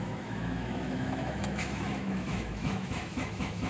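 Honda CR-V's 2.4-litre four-cylinder engine idling steadily, heard from inside the cabin, with a few light clicks about one and a half seconds in.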